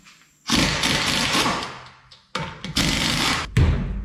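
Pneumatic impact wrench running against the lug nuts of a truck's front wheel to spin them off, in three loud bursts: two of about a second each, then a short heavier one.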